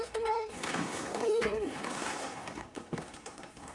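A child's voice held on one pitch for under a second, then a shorter sliding vocal sound about one and a half seconds in, over light clicks and rattles of plastic game pieces being handled and pushed into a plastic toy barrel.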